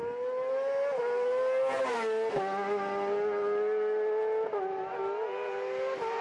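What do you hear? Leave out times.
Racing motorcycle engines at high revs, loud throughout, the pitch climbing under acceleration and dropping sharply again and again as the bikes shift up and pass at speed.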